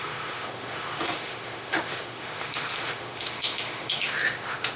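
Light clicks and taps of a small plastic paint dropper bottle being handled, capped and set down, coming more often in the second half.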